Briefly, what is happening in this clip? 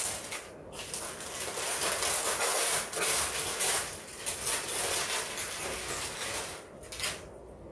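A thin clear plastic bag crinkling and rustling as it is handled and opened to take out leafy greens.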